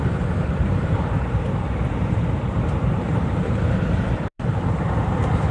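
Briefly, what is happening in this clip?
Steady road and engine noise of a moving car, heard from inside the cabin as a continuous low rumble.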